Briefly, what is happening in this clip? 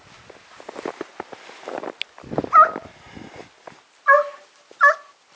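A hunting hound giving tongue on a hare's scent.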